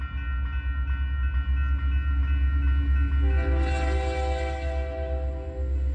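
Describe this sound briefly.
Railroad crossing bells ringing steadily as a Union Pacific EMD GP60 diesel locomotive approaches with a rising rumble.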